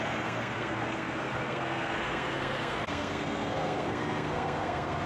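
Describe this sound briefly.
Freeway traffic noise.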